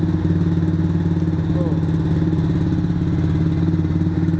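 110 cc ATV's single-cylinder four-stroke engine idling steadily.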